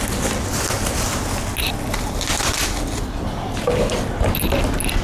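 Rustling and a few scattered light clicks and taps as packing and loose parts are handled inside an opened cardboard box.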